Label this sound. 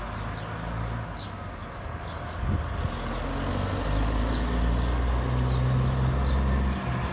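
semi truck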